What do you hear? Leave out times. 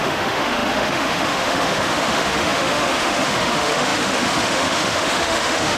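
Small rocky stream rushing over boulders: a steady noise of flowing water.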